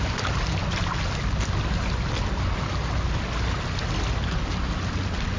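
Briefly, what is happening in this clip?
Small harbour waves lapping and splashing against rocks at the water's edge, with many small scattered splashes, over a steady low rumble of wind on the microphone.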